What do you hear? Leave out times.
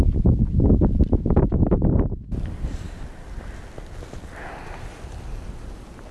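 Strong wind buffeting the camera microphone in gusts.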